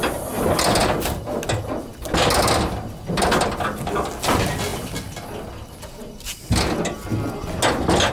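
Sacks of ginger being handled: irregular thuds and scraping rustles, the loudest thud about two seconds in.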